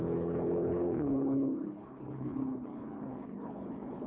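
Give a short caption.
The supercharged 6.2-litre Hemi V8 of a stock 2016 Dodge Challenger Hellcat at full throttle on a standing half-mile run.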